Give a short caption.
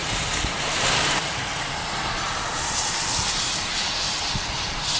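Airliner engines heard as a steady rushing hiss, with gusty wind rumbling on the microphone underneath.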